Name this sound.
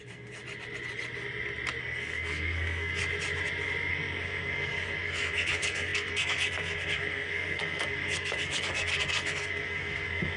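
hum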